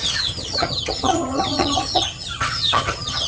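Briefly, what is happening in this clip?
A flock of domestic chickens clucking while they feed, over a constant stream of high, quick, falling peeps.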